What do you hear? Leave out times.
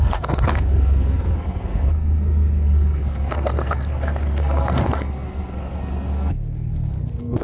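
A car tyre rolling slowly over small objects on asphalt and crushing them with sharp crackles and snaps, over the low steady rumble of the car's running engine.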